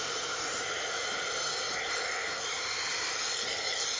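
Steady hiss of air being sucked into the open teat cup of a dairy milking cluster under vacuum.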